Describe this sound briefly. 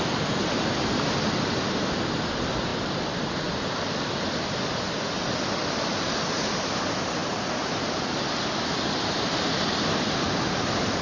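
Sea surf washing onto the shore: a steady rushing hiss that swells a few times, with no distinct impacts.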